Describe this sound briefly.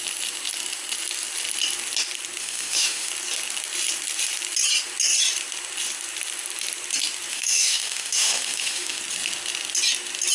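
Eggs frying in hot oil in a pan, being browned: a steady sizzle.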